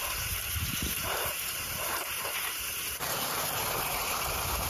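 Garden hose spray nozzle jetting water onto a pair of shoes in the grass, then filling a plastic bucket; the steady hiss of the spray gets louder about three seconds in as the water hits the bucket.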